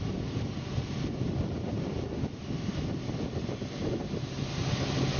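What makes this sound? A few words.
wind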